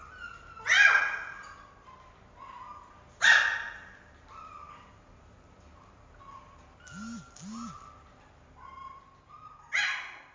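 Pomeranian puppies yapping: three sharp, high yaps, about half a second in, about three seconds in and near the end, with fainter short calls between them.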